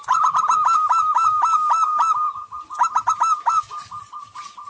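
Zebra dove cooing: a rapid run of short staccato notes, then a second loud run about a second later, trailing off into softer repeated notes.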